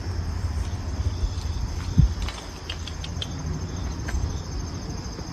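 Insects trilling in a steady, high, continuous chorus, over a low rumble on the microphone, with a soft thump about one and a half seconds in and a few faint clicks.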